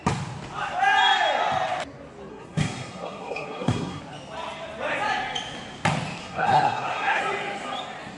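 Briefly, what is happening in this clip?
Indoor volleyball play in a large gym hall: the ball being hit and bouncing with sharp, reverberant smacks at irregular moments, among the shouts and calls of players.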